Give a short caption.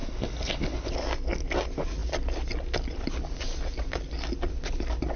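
Close-miked chewing of a tempura-battered fried sushi roll: crunchy bites with many small crackles of the fried batter throughout.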